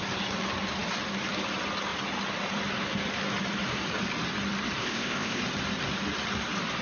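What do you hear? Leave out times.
H0-scale model freight train of covered goods wagons rolling along the track.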